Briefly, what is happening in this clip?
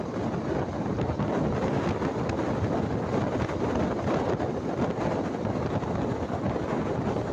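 Steady rush of wind and road noise inside a moving bus, with wind buffeting the microphone at the window.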